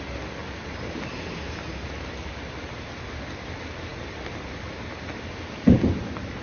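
Steady heavy rain falling on floodwater and foliage. About five and a half seconds in, a single sudden low thump stands out above the rain.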